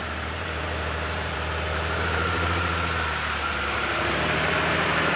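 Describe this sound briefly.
Jeep Wrangler driving slowly on a dirt forest trail.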